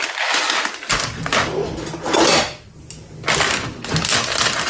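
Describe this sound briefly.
Rice and water going into a cooking pot.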